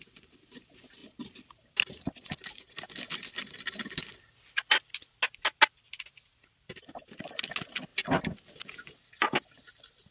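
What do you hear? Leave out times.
A screwdriver with a socket bit turning out the small screws of a Lucas A115 alternator's brush box and regulator. Irregular scraping, rattling clicks of the bit working on metal, with small metal parts clinking on the bench.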